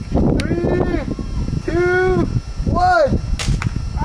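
A pump-up air gun fires once near the end, a sharp crack followed closely by a second click.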